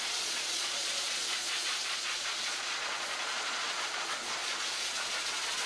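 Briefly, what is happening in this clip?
High-velocity dog dryer blowing a steady rush of air through a Finnish Lapphund's thick coat, blasting out his shedding winter undercoat; the hiss shifts a little now and then as the nozzle moves.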